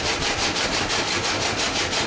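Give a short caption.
Motor-driven chaff cutter running steadily.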